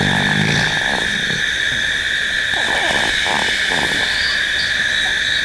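Night-time insect chorus: a steady, high-pitched chirring that holds unchanged throughout.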